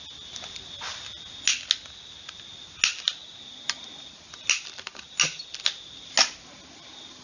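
Sharp clicks of a long-nosed gas lighter's piezo igniter being worked over and over, about nine clicks from about one and a half seconds in, irregularly spaced and some in quick pairs.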